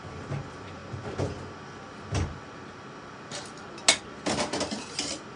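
Kitchen handling sounds: a few soft knocks, then a sharp click about four seconds in, followed by a brief clatter of dishes and utensils.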